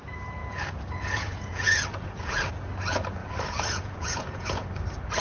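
Small electric RC crawler truck driving up loose dirt and rock in short throttle pulses: repeated rasping bursts, about two a second, of its motor and tyres scrabbling for grip.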